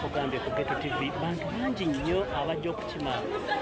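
Several people talking over one another: steady overlapping chatter of voices.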